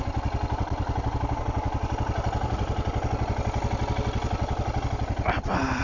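Motorcycle engine running with a steady, rapid low beat. A brief higher-pitched sound cuts in about five and a half seconds in.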